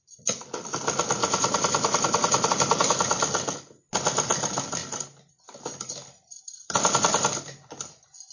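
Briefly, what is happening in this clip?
USHA domestic sewing machine stitching a basting seam in several bursts of rapid, even clatter, stopping and starting with short pauses.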